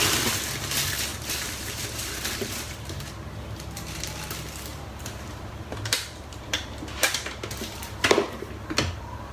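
Kitchenware being handled: a blender jar and its lid moved and set down, with rustling and clatter early on and several separate sharp knocks in the second half.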